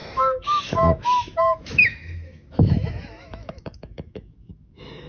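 A quick run of about eight short whistled notes, ending in a fast upward slide. Then comes a softer hiss with a few light clicks.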